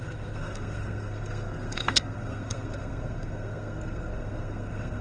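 Steady low hum of background noise picked up by a spy pen camera clipped to a hoodie, with a few faint clicks of handling and one sharp click about two seconds in.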